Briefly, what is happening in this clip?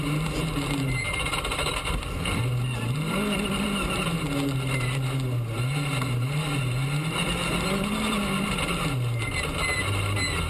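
Rally car engine heard from inside the cabin.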